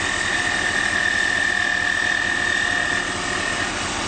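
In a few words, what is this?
crane engine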